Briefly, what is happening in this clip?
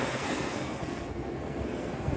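Rough sea surf breaking and washing over concrete breakwater blocks. It is a steady wash with several louder crashes of waves.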